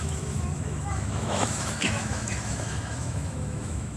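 Steady low hum with a thin, steady high whine above it, and a few faint, brief sounds scattered through.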